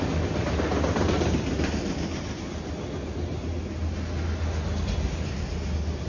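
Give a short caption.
Freight train of enclosed autorack cars rolling past at trackside: a steady rumble of steel wheels on rail with clickety-clack clatter.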